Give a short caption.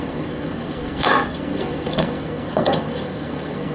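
Plywood panels knocking and clacking against one another and the workbench as they are stood up and fitted together: about ten sharp, separate knocks.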